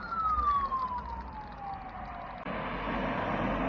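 Norwegian police car siren sounding one slow wail, rising briefly and then falling steadily. About two and a half seconds in it cuts off abruptly to a steady rushing noise.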